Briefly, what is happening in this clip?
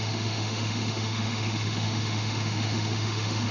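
Laverda 3790 combine harvester running at working speed while cutting and threshing wheat: a steady low engine drone under the hum of the threshing machinery.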